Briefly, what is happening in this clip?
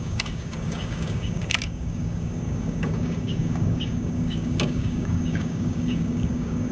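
Scattered light clicks and small metallic rattles of an inline spinner lure and its hook as a small redfish is swung aboard a kayak on the line and handled.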